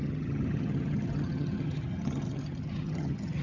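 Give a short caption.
A procession of motorcycles riding slowly past, many engines running together.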